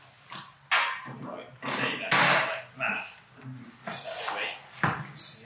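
Handling noise from unpacking: cardboard box flaps rustling and a metal belt-pulley assembly being lifted out and set down on a workbench, with a run of short knocks, the loudest about two seconds in.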